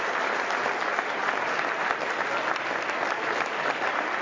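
A large crowd applauding: a steady, dense clatter of many hands clapping without a break.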